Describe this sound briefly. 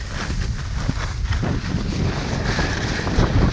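Wind buffeting the microphone of an action camera moving downhill at speed, over the hiss and scrape of snow being carved on a groomed piste.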